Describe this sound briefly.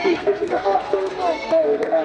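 Several spectators' voices talking over one another at the trackside.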